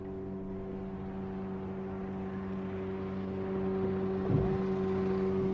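Boat's outboard motor idling with a steady hum, while a cast net is gathered up for a throw, its soft rustle growing louder towards the end.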